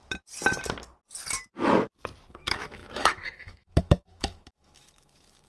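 Food tipped and dropped into a glass baking dish, cooked spaghetti slid in from a metal strainer among it. There is a run of short rustling pours and soft landings, then a few sharp clinks against the glass about three and a half seconds in.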